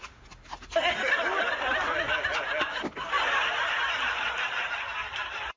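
Laughter, starting about a second in and going on for nearly five seconds, then cutting off suddenly.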